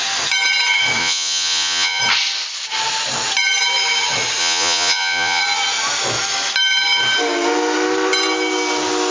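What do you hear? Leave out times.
Steam locomotive No. 40, a 2-6-2, pulling away from a station: hissing steam with regular exhaust beats.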